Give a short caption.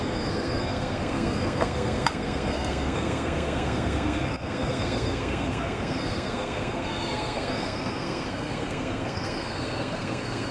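Steady rumble of a train running past.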